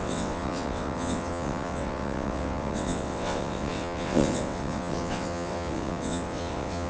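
Computer mouse clicking: about half a dozen faint single clicks spread out over a steady low background hum, with one short louder low sound about halfway through.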